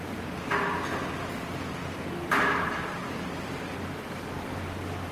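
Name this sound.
gym weights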